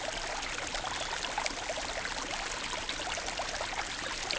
A small stream of water, recorded at Mont-Bélair, Quebec, Canada // recorded with zoom H4N